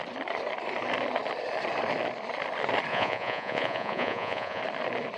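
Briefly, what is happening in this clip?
Plarail toy train running along plastic track.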